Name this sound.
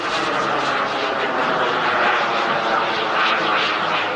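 model jet turbine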